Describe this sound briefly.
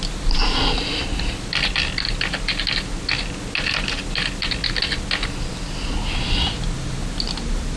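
Typing on a computer keyboard.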